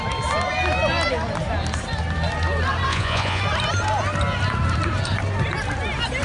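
A crowd of spectators talking and calling out while a pack of children run past on grass, with the patter of many running feet.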